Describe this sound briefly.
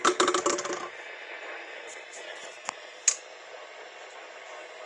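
Weather radio speaker giving a steady static hiss.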